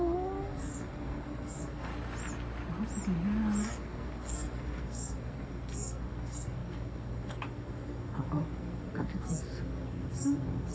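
Baby birds in a wooden birdhouse calling: a steady run of thin, high chirps, about two a second.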